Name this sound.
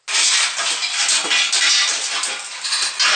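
drag chain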